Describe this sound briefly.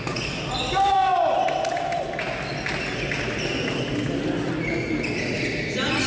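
Badminton rallies in a large, echoing sports hall: irregular sharp racket strikes on the shuttlecock, squeaking shoes on the court floor, and players' voices across the hall.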